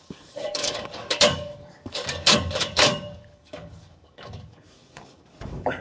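Wood and metal knocking and clattering on roof-truss framing: a cluster of sharp knocks from about a half to three and a half seconds in, then a few fainter taps.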